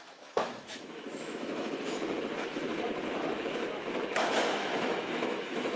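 Gunfire in a firefight: a sharp shot about half a second in, then a continuous rapid rattle of automatic fire echoing through the bare room, with another loud shot about four seconds in.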